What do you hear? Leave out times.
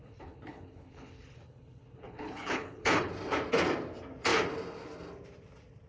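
A cast iron skillet and the gas grill's grates clanking and scraping as they are handled.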